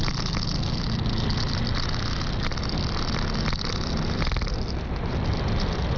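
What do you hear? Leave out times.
Steady rumbling wind and road noise from riding a two-wheeler through city traffic, loud and unbroken, with no clear engine note standing out.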